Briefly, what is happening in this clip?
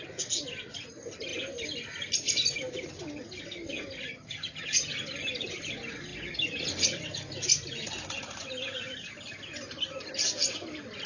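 Flock of domestic pigeons cooing continuously, with many short high chirps and clicks scattered throughout.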